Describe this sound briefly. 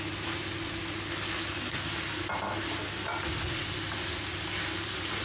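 Diced chicken breast frying in a pan with a steady sizzle, stirred with a wooden spoon that scrapes and taps against the pan.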